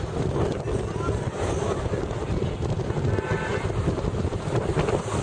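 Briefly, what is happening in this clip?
Taxi driving through city streets, heard from inside the cab with a side window open: steady engine, road and wind noise, with some voices.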